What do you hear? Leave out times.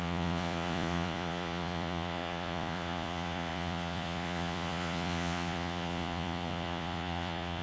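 Steady outdoor traffic noise.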